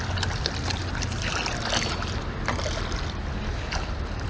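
Wind buffeting the microphone in a steady low rumble, with light splashing from a hooked largemouth bass thrashing at the surface.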